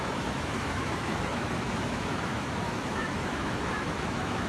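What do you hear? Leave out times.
Steady rush of splash-pad fountain jets spraying up and splashing down onto shallow water, with faint children's voices in the background.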